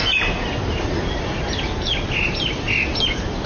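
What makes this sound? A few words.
birds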